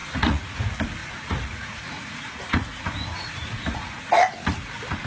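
English bulldog making a series of short, sudden noises at irregular intervals, the loudest about four seconds in.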